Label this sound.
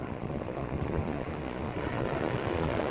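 waves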